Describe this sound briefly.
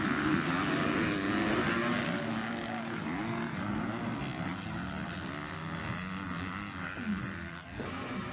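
A pack of motocross bikes racing together, several engines revving up and down over one another as the riders accelerate and back off.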